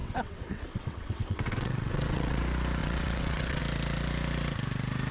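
Rental scooter's small engine running hard under load on a steep uphill climb. It is a loud, steady drone that swells in about two seconds in, and its pitch shifts slightly near the end.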